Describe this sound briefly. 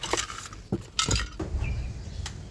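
Items being taken out of a plastic car glove box.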